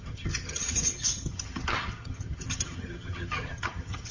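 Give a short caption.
Clay poker chips clicking and clacking as players riffle and stack them on the table, many quick sharp clicks throughout, with low chatter from the players.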